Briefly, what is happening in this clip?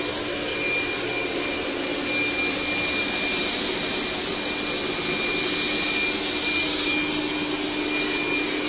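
Xiaomi Robot Vacuum X10+ robot vacuum running on a wooden floor: a steady motor hiss with a thin whine on top.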